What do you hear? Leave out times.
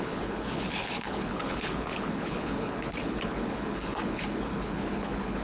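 Eating and food-handling noises: crackling and rustling with a few sharp clicks.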